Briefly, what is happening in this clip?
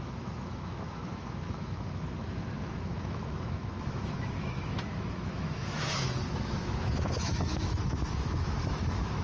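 Camper van driving on a mountain road.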